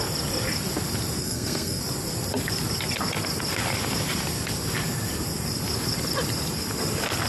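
Steady high-pitched insect chorus, with a few faint clicks through the middle.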